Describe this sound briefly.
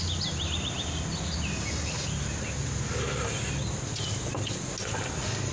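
Outdoor ambience with birds calling.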